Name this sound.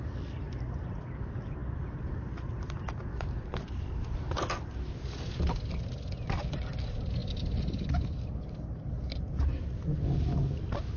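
kayak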